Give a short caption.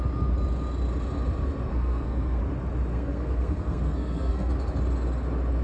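Furukawa HCR12-EDSII crawler rock drill's diesel engine running under load as the machine tracks onto a steel lowbed trailer, with a steady low drone.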